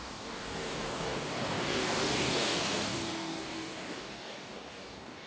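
Jet airliner passing overhead: a rushing noise that swells to its loudest about two seconds in and then fades away, with a faint hum that drops in pitch as it goes by.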